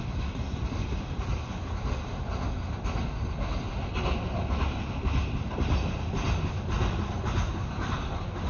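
Freight train rolling past: a steady, heavy rumble, with the wheels clacking over rail joints in repeated runs through the middle of the stretch.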